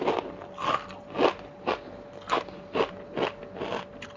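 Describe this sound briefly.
Close-up chewing and crunching of a spicy Thai oyster salad topped with crispy fried shallots.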